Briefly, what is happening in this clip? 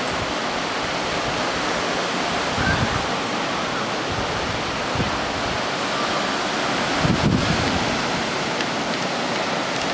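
Ocean surf breaking on a sandy beach, a steady wash of noise.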